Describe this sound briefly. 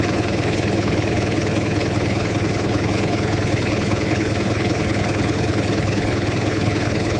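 Diesel tractor engine idling steadily, with an even, unbroken running note.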